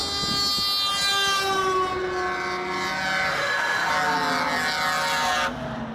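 Tipper trucks' multi-tone air horns sounding for about six seconds as the convoy passes, the pitch sliding downward before cutting off suddenly. Heavy diesel truck engines and tyres run underneath.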